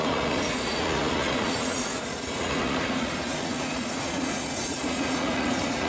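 V/Line VLocity diesel multiple unit passing close by at speed: a loud, steady rush of wheel, rail and underfloor engine noise, with a faint thin high squeal from the wheels.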